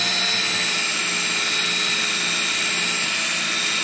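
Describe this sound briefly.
Einhell TC-BS 8038 800-watt belt sander running steadily while a knife blade is ground against its belt to put an edge on it. The motor's pitch dips and recovers several times as the blade is pressed in.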